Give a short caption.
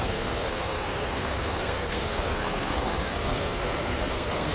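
Steady high-pitched chorus of forest insects, unbroken throughout.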